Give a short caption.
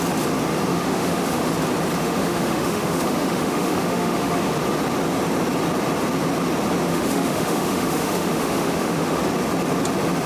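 Steady cabin noise of an Airbus A320-216 in cruise, heard inside the cabin: the rush of air over the fuselage and the drone of its CFM56 turbofan engines, with a faint steady tone above it.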